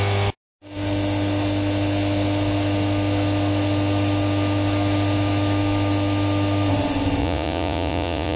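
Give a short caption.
Enclosed CNC milling machine roughing out an aluminium part under flood coolant.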